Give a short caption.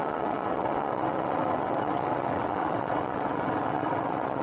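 Motorcycle engine running steadily at an even pace while riding along a dirt track, under a haze of road and wind noise.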